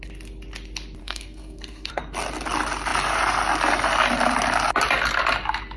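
A plastic stick packet of greens powder being crinkled and torn open, with a rush of crinkling and pouring from about halfway in that lasts a couple of seconds. A few sharp clicks near the end as the drink is stirred in a glass with ice.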